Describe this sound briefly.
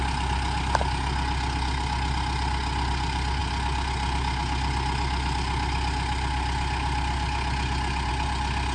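Farm tractor's diesel engine running steadily at idle, with a steady whine over it while the loader forks set a heavy steel sawmill frame down onto timbers.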